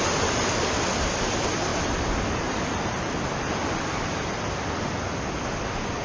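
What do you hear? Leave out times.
River water rushing over rocks and a low-water crossing: a steady, loud, even rush.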